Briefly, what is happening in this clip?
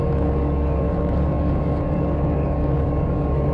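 Virnig disc mulcher running on its carrier machine: a loud, steady engine drone with a constant whine over it.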